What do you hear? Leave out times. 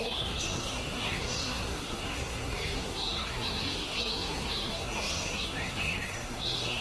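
Many songbirds calling and singing at once: a dense chorus of short, high chirps and trills, over a faint steady hum and a low background rumble.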